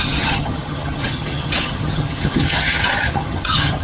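Metal spoon clinking and scraping on a plate as it stirs a thick coffee-grounds scrub: a few sharp clinks, one right at the start and one just before the end, with softer scraping in between.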